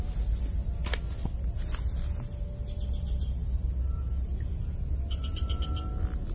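Outdoor ambience at a pond: a low steady rumble, a few sharp clicks in the first two seconds, and short high chirps and pulsed calls in the second half.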